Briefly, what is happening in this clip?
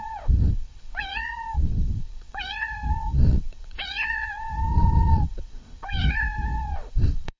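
Cat meowing repeatedly.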